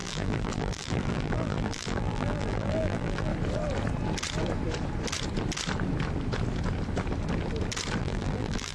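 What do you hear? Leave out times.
Footfalls of many runners passing close by on an asphalt road.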